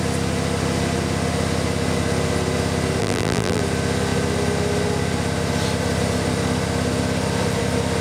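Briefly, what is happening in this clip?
A KiHa 40 series diesel railcar's engine running steadily under way, heard inside the passenger cabin as a constant low drone.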